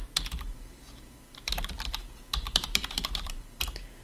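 Typing on a computer keyboard: clusters of quick keystrokes with short pauses between them.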